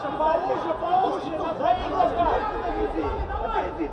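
Several voices calling out and talking over one another in a large arena, with no single clear speaker.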